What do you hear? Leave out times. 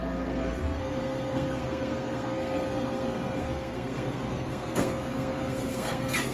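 Harvest Right home freeze dryer running as it cools its chamber: a steady refrigeration hum, with a few light clicks and clanks as metal trays of bread are slid onto the shelves.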